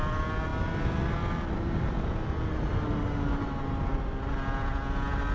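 Honda NSR250R's two-stroke V-twin engine running under way, its note easing down through the first half and climbing again in the second, over heavy wind rumble on the microphone.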